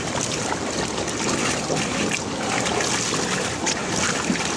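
Indoor swimming pool ambience: a steady wash of water lapping and splashing, with a few faint knocks.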